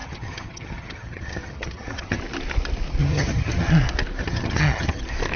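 Mountain bike being ridden over a trail: tyres on dirt and rock, with the bike's chain and parts rattling in many quick clicks.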